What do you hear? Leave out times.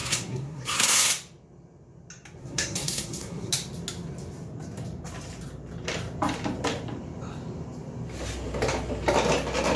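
Metal tool clinks and ratchet clicks on an SR20 engine's clutch and flywheel as the pressure plate bolts are run in.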